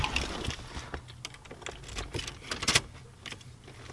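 A key ring jingling and clicking as a key is fitted into a truck's steering-column ignition lock, with rustling early on, a run of small clicks and one sharper click about three seconds in.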